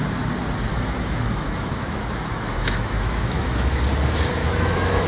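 City road traffic: a steady low engine rumble of vehicles on the road, growing heavier about three and a half seconds in, with a single sharp click about halfway through.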